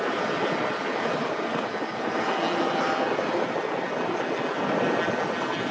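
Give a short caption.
Wind rushing over a motorcycle-mounted microphone at highway speed, with the steady drone of motorcycle engines underneath.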